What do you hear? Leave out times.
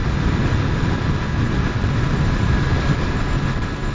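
Motorcycle engine running steadily at highway cruising speed, with wind and road noise.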